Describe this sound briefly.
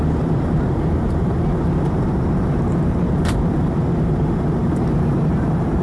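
Steady, loud cabin drone of a Boeing 717 in flight: its tail-mounted Rolls-Royce BR715 turbofans and the rush of air past the fuselage, with a steady low hum underneath.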